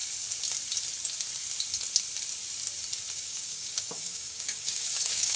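Finely chopped garlic and cumin seeds sizzling in hot cooking oil in a steel kadhai: a steady high hiss with scattered small crackles.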